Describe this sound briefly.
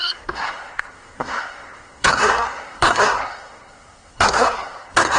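Glock pistol shots fired in rapid pairs and short strings, about twenty sharp cracks in all, each with a brief echoing tail.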